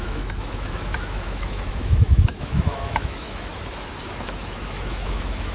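Steady high-pitched insect chorus, with a second thin high tone joining about halfway through. A few low thumps on the microphone about one and a half seconds in are the loudest sounds.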